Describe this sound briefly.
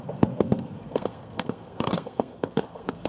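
Small-arms and vehicle-mounted machine-gun fire with blank rounds from several weapons at once.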